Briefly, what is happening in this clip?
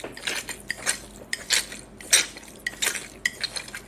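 Close-miked slurping of spicy Buldak fire noodles: a quick, irregular run of wet sucks and smacks as mouthfuls are drawn in and chewed.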